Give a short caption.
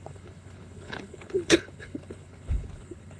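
A Welsh Corgi nosing and pushing into a bag among boxes to hide something: scattered rustles, taps and scrapes.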